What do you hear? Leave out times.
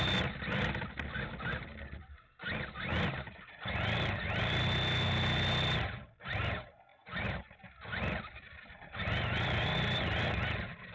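RC drift car's motor and drivetrain, heard close up from a camera mounted on the car, whining up and down in pitch with each throttle blip.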